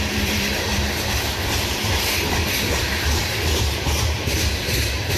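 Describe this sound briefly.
Loaded CSX coal hopper cars rolling past: a steady low rumble of steel wheels on rail, with a rapid clatter of wheels over rail joints.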